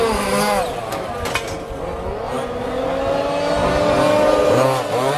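Two-stroke petrol engines of 1:5 scale RC rally cars revving up and down as the cars drive the course, with a sharp knock about a second in.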